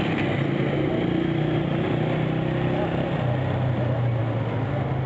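A motor engine running steadily close by, its pitch slowly falling in the second half.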